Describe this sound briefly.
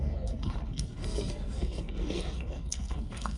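Close-up eating sounds: crunching bites and chewing of raw cucumber, with many small crisp crunches throughout and two louder rustling bursts along the way.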